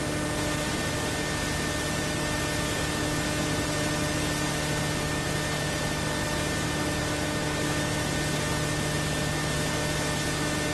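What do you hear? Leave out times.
Steady electrical hum with several fixed tones over an even hiss, unchanging throughout.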